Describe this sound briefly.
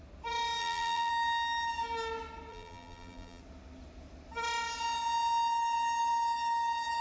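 A WAG-9 electric locomotive sounds four loud, long horn blasts.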